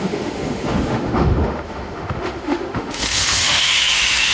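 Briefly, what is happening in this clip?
Loud, rapid rattling noise inside a moving railcar.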